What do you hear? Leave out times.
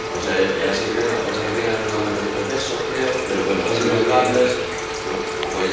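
Water running steadily from a tap into a sink.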